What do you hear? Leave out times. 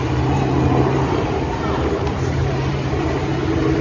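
Flamingos in a flock calling with goose-like honks.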